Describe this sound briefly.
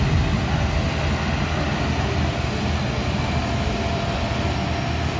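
Diesel engines of two John Deere tractors running steadily under load as they tow a heavy fairground-ride lorry: an even low rumble.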